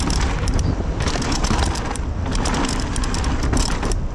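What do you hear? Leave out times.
Canyon Torque mountain bike descending a dirt flow trail: continuous tyre noise on dirt and loose stones with chain and frame rattle over the bumps, and heavy wind rumble on the helmet camera's microphone.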